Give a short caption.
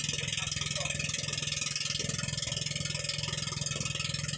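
Small boat's engine running steadily: a constant low hum under a wide hiss.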